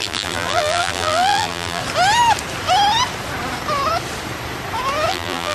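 Infant long-tailed macaque crying: a run of short, high whimpering calls, each rising then falling in pitch, about one or two a second. Two sharp clicks sound about a third of a second in.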